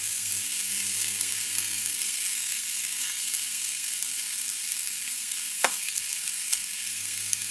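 Salt-and-pepper pork loin sizzling steadily in a small nonstick frying pan. A low hum comes and goes under the sizzle, and there is one sharp click about five and a half seconds in.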